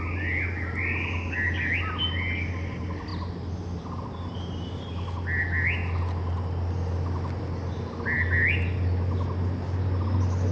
Shuishang Ln., 桃米里, Puli Township - Bird sounds
Bird sounds, Traffic Sound, In the woods
Zoom H2n MS+XY
19 April 2016, 07:08